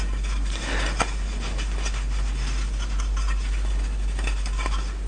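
A cloth rag wiping and rubbing a ceiling fan's motor cover: faint rubbing and scraping with a few light clicks, over a steady low hum.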